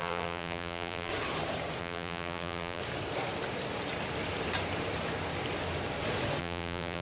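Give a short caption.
Hot oil sizzling steadily as stuffed tofu deep-fries, with a low hum underneath. A few clinks break through.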